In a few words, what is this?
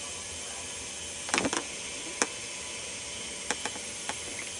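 camcorder noise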